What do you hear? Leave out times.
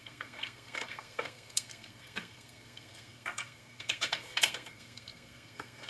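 A screwdriver driving screws into a CD changer's plastic chassis, with irregular small clicks and taps of the driver, screws and plastic parts being handled, some in quick clusters.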